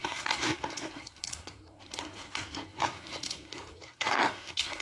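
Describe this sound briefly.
Black plastic parcel wrapping and packing tape crinkling and tearing as they are cut open with a small blade and pulled off by hand, in irregular rustles with sharp crackles.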